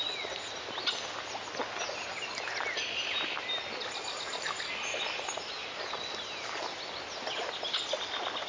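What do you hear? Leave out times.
Outdoor lakeside ambience: many small birds chirping, calling and trilling over a soft steady background, with scattered short clicks.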